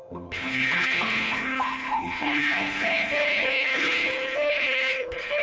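A flying insect buzzing loudly and steadily, its pitch wavering slightly, with a brief dip about five seconds in.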